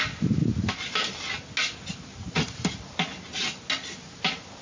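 Knife chopping dressed quail on a wooden log chopping block: a string of sharp knocks, about two a second, unevenly spaced.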